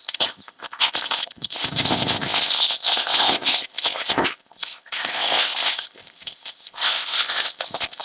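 Sealed trading-card pack wrappers crinkling in several short bursts as the packs are handled and sorted into stacks.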